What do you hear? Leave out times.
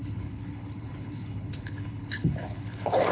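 Small toys clicking and rattling as they are picked up and sorted by hand on a floor.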